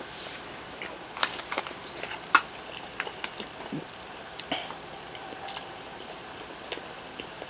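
A person chewing a mouthful of grilled sausage, with scattered faint wet clicks and smacks from the mouth.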